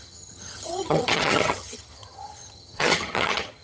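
A sharp single impact about three seconds in, from a long-handled tool swung into old furniture. About a second in there is a short vocal sound with a few light knocks.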